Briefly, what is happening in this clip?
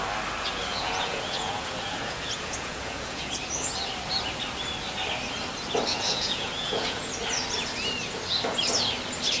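A flock of small songbirds chirping and twittering, many short high calls overlapping, over a faint outdoor hiss.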